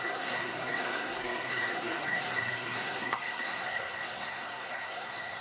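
Tree vertical milling machine running, its end mill cutting a small metal part with a steady high whine and grinding cutting noise. About three and a half seconds in there is a click and the lower hum drops away while the high whine carries on.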